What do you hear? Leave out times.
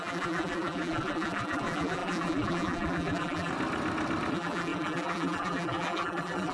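Kubota RT120 single-cylinder diesel engine on a two-wheel walking tractor running steadily with an even chugging beat while its cage wheels work through a flooded rice paddy.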